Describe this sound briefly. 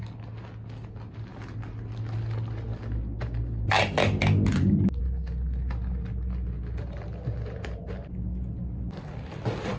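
Small plastic clicks and crinkles of beads and a plastic bag being handled.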